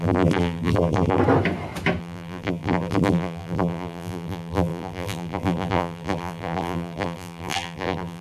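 Irregular small metal clicks, taps and knocks as handbrake mounting bolts and nuts are fitted by hand up under a car's dashboard. They are busiest in the first two seconds.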